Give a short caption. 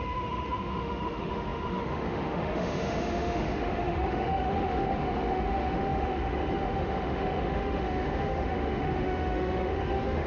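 New York City subway train running through the station, its wheels squealing in several sustained high tones that shift pitch over a steady rumble.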